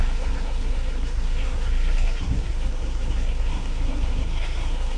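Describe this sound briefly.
Pickup truck engine running while driving off-road, its pitch rising and falling with the throttle over a heavy low rumble, with a few sharp knocks from the truck working over rough ground.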